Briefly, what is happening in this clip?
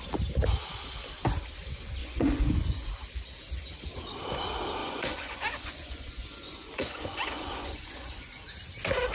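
Sharp knocks, about eight of them at irregular intervals, over a steady high-pitched drone of insects.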